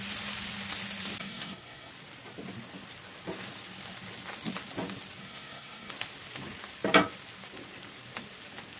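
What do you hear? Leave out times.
Vegetables sizzling as they stir-fry in oil in an aluminium kadai, with the clicks and scrapes of a spatula against the pan.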